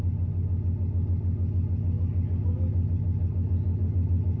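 Ford Mustang's naturally aspirated Coyote V8 idling steadily through open race dumps (exhaust pipes cut off and turned down just ahead of the rear wheels), a low, evenly pulsing note.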